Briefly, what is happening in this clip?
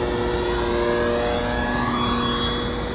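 A radio-control OMP Super Decathlon model airplane in flight.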